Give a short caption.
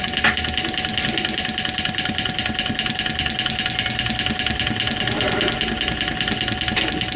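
Stuart Models 10H single-cylinder horizontal model steam engine, freshly oiled, running on compressed air with a rapid, light, even beat.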